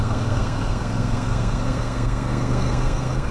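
Royal Enfield Super Meteor 650's 648 cc parallel-twin engine running steadily under way. The note eases off about three seconds in.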